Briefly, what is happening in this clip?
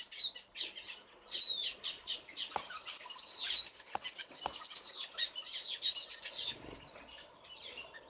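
A mixed aviary flock of small estrildid finches and waxbills chirping and twittering continuously in high, quick calls, some in short falling series.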